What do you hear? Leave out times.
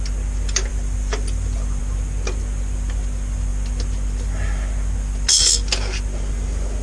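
Light metallic clicks and clinks of hands handling small fittings at the lift pump mount of a Cummins 6BT diesel.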